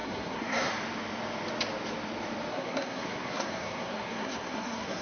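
Light metallic clinks and ticks of hand tools on a motorcycle exhaust, with a short scrape about half a second in and a few sharp taps after it, over a steady low workshop hum.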